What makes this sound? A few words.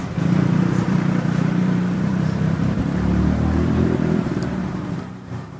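vehicle engine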